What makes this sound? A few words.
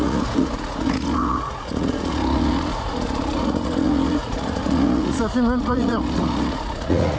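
motorcycle engine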